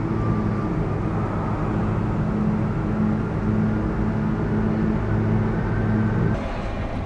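Low, steady engine drone with a slightly pulsing hum, which cuts off suddenly about six and a half seconds in.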